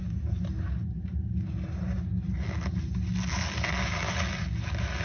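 Hands squeezing and crumbling reformed cornstarch gym chalk, the packed powder giving a squeaky crunch. It is loudest in a long squeeze from about two and a half to four and a half seconds in. A steady low hum runs underneath.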